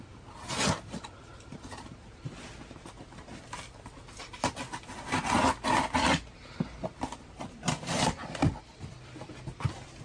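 A taped cardboard shipping box being opened by hand: packing tape slit along the seam and the flaps scraped and pulled apart, heard as several short rasping, rubbing bursts with a few sharp clicks.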